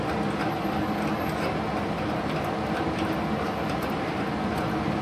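Multipro MMAG 600 G-TY inverter welding machine switched on and idling, its cooling fan running steadily. A few light clicks sound over it, the sharpest about three seconds in.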